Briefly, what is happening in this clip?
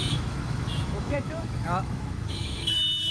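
Road traffic in a jam of lorries and motorcycles: engines running steadily.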